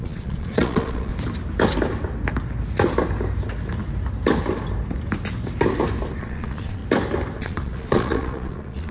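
Tennis rally on a hard court: a serve, then racquets striking the ball back and forth, seven sharp hits about a second and a quarter apart. The hits alternate between louder ones from the near end and fainter ones from the far end, with softer clicks between them.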